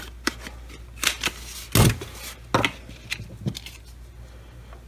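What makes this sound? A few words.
paper punch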